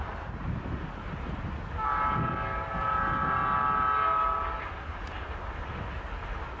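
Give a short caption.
Diesel locomotive air horn sounding a chord as the train nears a grade crossing.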